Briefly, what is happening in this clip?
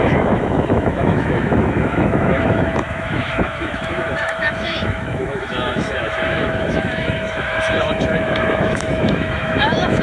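Bombardier CRJ700's rear-mounted turbofan engines during the landing rollout.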